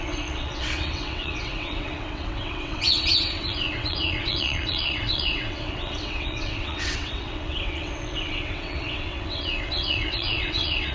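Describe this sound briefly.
Steady rush of water pouring over a low dam onto rocky rapids.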